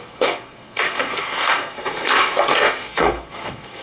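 Thin plywood back panel being slid and set into a wooden picture frame: a string of short scrapes and light knocks, the loudest a little over two seconds in, with a dull thump about three seconds in.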